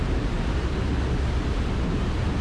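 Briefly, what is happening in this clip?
A 60-inch Orbinox fixed cone valve discharging at full flow: a loud, steady rush of water spraying from the cone, heaviest in the low end.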